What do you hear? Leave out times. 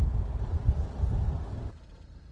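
Wind buffeting the microphone outdoors.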